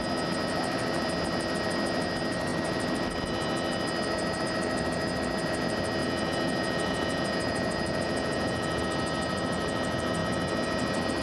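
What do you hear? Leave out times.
Helicopter engine and rotor noise heard from inside the cabin as it lifts off and climbs: a loud, steady drone with several high whining tones over it.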